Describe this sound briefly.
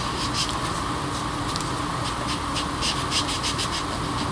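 Ink applicator dabbing and rubbing tea-dye ink onto cardstock: a faint, quick, irregular series of small taps and scratches over a steady low hum.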